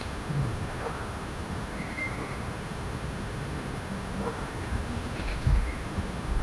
Late afternoon at the Manson Nicholls Memorial Hut. Birdlife with occasional footsteps and domestic sounds.